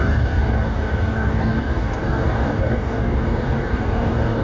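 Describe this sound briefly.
JR E233-7000 series electric train under way, heard aboard its motor car MoHa E233-7401: a steady rumble of wheels on rail under a level hum from the traction motors.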